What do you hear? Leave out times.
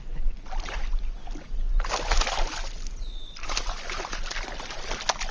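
A hooked bass thrashing and splashing at the water's surface beside a kayak.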